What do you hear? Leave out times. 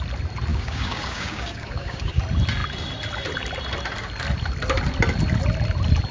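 Water splashing and trickling as stainless steel bowls and pots are washed by hand in a large steel basin.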